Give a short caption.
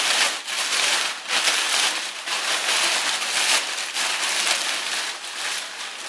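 Clear plastic bag crinkling and crackling as hands pull and bunch it, a dense run of crackles.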